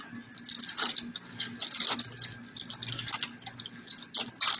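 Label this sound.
plastic bag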